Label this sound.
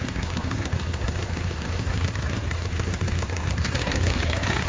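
aircraft engine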